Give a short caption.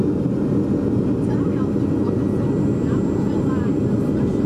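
Steady cabin noise inside a jet airliner descending on approach: a continuous low drone of engines and rushing air.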